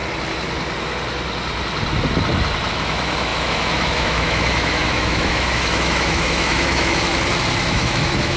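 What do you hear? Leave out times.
Scania G420 tractor unit's six-cylinder diesel engine running steadily.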